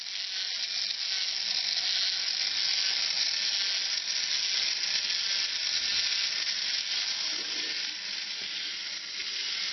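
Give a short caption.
Battery-powered Tamiya cross-country skier toy running: its small electric motor and gearbox make a steady, dense hissing whir with a faint low hum.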